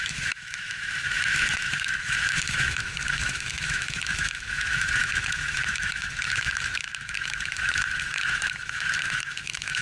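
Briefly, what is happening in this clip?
Motorcycle riding on a wet road, heard from a body-mounted camera.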